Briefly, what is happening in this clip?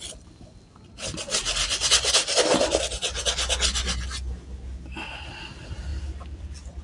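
Stiff-bristled scrub brush scrubbing a soapy sneaker in three bouts of quick back-and-forth strokes.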